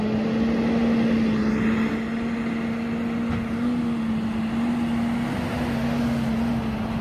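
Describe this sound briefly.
Freightliner M2 garbage truck with a Labrie Helping Hand side-loading arm running.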